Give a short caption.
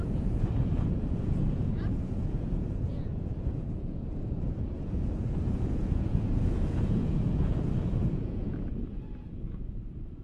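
Wind buffeting the camera's microphone during a tandem paraglider flight.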